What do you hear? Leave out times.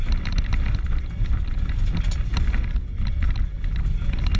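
Car driven hard on a snow-covered road, heard from inside the cabin.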